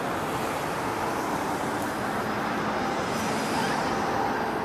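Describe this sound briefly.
Motor-vehicle engine hum over a steady rush of road and traffic noise.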